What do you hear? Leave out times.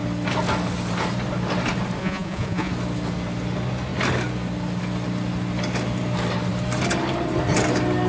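Kobelco SK200 hydraulic excavator running with a steady diesel drone as it digs, with a higher steady tone that drops out and returns several times. Scattered knocks and crunches come from the bucket working the soil.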